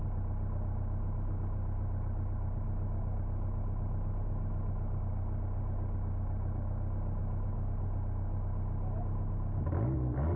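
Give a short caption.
Nissan D21 pickup's engine idling with a steady low hum.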